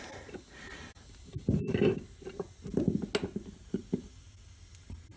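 Scattered small metal clicks and knocks from a brake master cylinder being handled and a bench vice being loosened to free it, over a faint hiss. The knocks come thickest a couple of seconds in.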